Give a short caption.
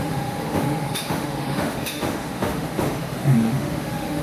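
Spoons and forks clinking and scraping against plates and bowls during a meal, a scattering of sharp clicks over a steady hum with a few held tones.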